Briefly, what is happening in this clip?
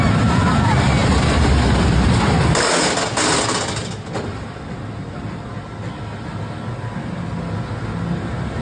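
Vekoma Boomerang steel shuttle roller coaster train rumbling along its track through the loop, with riders screaming. It goes quieter while the train is held up the spike.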